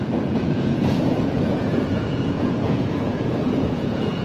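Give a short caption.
Rhaetian Railway train running past close along the platform: a continuous loud rumble of wheels on track.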